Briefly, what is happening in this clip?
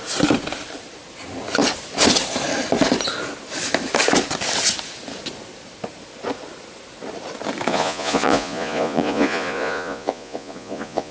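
A cardboard toy box being handled and cut open with scissors: irregular sharp clicks and knocks, with scraping and rustling in between.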